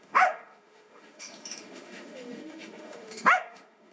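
Pomeranian dogs barking: two sharp barks about three seconds apart, with a short yip near the end.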